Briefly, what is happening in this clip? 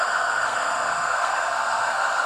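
H0-scale Rivarossi FS E402 model electric locomotive running slowly, its sound decoder playing a steady electric-locomotive hum through a small onboard speaker.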